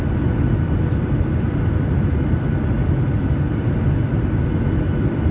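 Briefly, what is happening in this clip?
Jet airliner cabin noise heard from a window seat over the wing.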